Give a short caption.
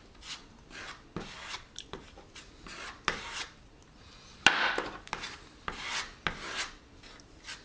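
Steel knife blade mixing two-part wood filler and its hardener on a wooden board.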